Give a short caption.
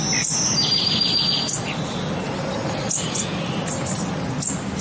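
Birdsong.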